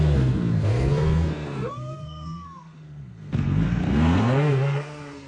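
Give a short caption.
Trials motorcycle engine revved in a run of quick throttle blips, each a short rise and fall in pitch.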